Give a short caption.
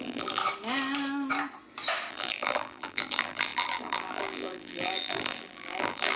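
Metal cutlery and kitchen utensils clinking and clattering as they are handled and laid into a plastic cutlery tray in a drawer: many short, irregular clinks and knocks.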